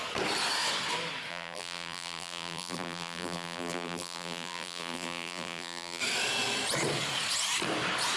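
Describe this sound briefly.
Radio-controlled monster truck doing a freestyle run on a concrete floor: its motor whines, rising and falling in pitch with the throttle, broken by repeated sharp knocks as it hits ramps, lands jumps and crashes.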